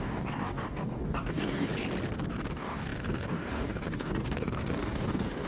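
Steady wind rumble on the microphone, with the rolling noise of a wheeled dog-mushing rig moving fast along a leaf-covered dirt trail.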